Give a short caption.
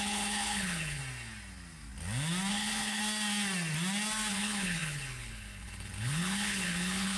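Husqvarna 395 two-stroke chainsaw revving again and again, rising to full throttle and falling back.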